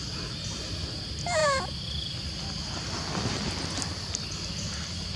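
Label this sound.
monkey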